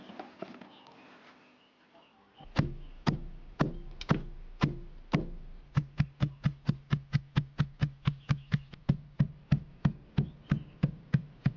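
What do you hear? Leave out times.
Wooden mallet pounding a pile of fresh leaves on a stone slab to mash them.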